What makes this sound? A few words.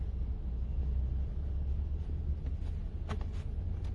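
car buttons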